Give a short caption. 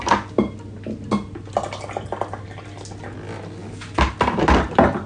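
Teaspoon and ceramic mug clinking as tea is made.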